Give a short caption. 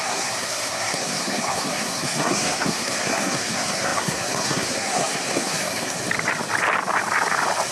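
Sugar cane combine harvester running as it cuts cane: a loud, continuous mechanical din, with a tractor engine working alongside and louder surges now and then.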